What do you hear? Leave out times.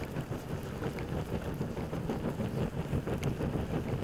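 Wood fire flaring up as the split firewood catches over the coals.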